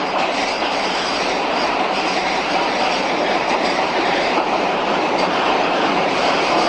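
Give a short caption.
Tram running along street track.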